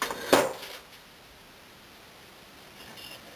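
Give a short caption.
Kiln brick splits being handled and stacked.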